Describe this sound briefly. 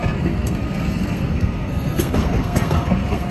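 Class 40 diesel-electric locomotive's English Electric 16-cylinder engine working as it pulls away.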